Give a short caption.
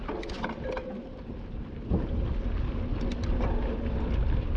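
Wind buffeting the microphone while a mountain bike is ridden at speed, with a steady low rumble and frequent sharp clicks and knocks.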